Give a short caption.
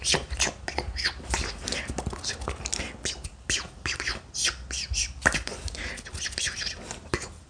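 Close-miked ASMR mouth sounds and whispering without clear words: a fast, irregular stream of clicks and breathy bursts, with hands moving and rubbing near the microphone.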